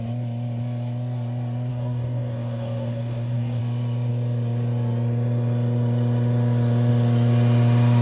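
Compact tractor engine running at a steady speed while it pulls a homemade roller crimper, with no revving. It grows louder as the tractor approaches and is loudest near the end as it passes close by.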